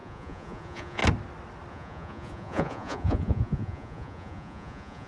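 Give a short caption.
Ford Focus car doors being worked.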